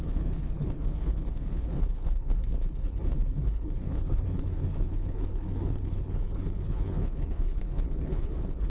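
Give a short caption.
Car engine and road noise heard from inside the moving car: a steady low rumble.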